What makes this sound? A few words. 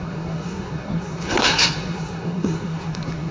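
baseball bat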